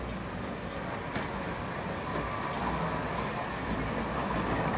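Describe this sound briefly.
Midland 4F 0-6-0 steam locomotive moving slowly past at close range, its rumble growing steadily louder.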